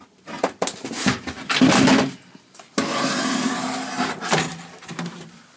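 Wooden fold-up bunk in a small camper being folded up by hand: a series of knocks and clunks, loudest about one and a half seconds in, followed by about a second and a half of steady rubbing noise.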